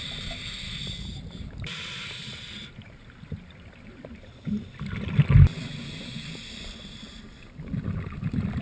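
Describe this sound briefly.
Scuba breathing through a regulator underwater: hissing inhalations alternating with low rumbling bursts of exhaled bubbles, several breaths in a row.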